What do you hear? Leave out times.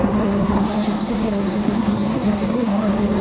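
Heavy diesel engines running steadily while a loader bucket tips grain into a bulk tipper trailer.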